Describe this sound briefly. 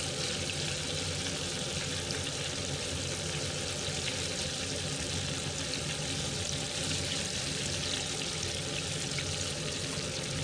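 Karaage pieces deep-frying in hot oil in a small pot, a steady, even sizzle.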